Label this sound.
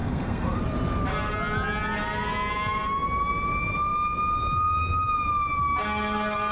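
fire engine siren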